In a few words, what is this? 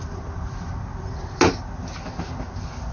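knife handling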